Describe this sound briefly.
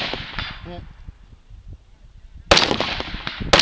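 Four shots from a Stag Arms 3G AR-15-style rifle.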